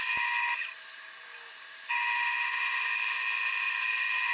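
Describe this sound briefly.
A turning tool cutting a black cherry bowl on a running wood lathe: a steady high whine with a hiss of shavings.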